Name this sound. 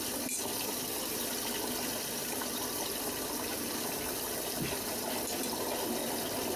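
washing machine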